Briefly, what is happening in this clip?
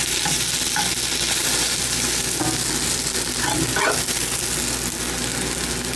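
Cauliflower pancakes sizzling in oil in a cast iron skillet, with occasional scrapes and clicks from a metal spatula.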